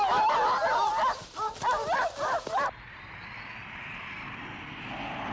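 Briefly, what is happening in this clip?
Dogs barking and yelping, several calls overlapping, as search dogs are set on the trail of a hidden cat.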